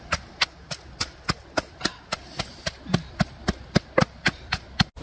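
Wooden pestle pounding chilies and garlic in a wooden mortar: a steady run of dull knocks, about three and a half strokes a second, stopping abruptly near the end.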